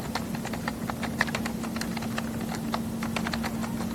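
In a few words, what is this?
keyboard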